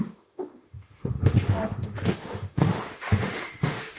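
Indistinct, muffled voices in irregular bursts, picked up off the microphone.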